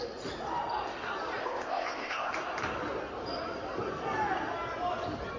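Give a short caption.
A basketball bouncing on a hardwood gym floor during live play: repeated sharp knocks scattered throughout. Spectators' voices and chatter run underneath, echoing in the large gym.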